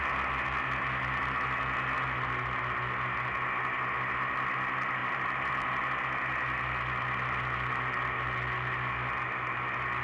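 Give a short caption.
Steady motor drone with a hiss over it, holding one unchanging pitch, most likely the motor of the aircraft that carries the camera.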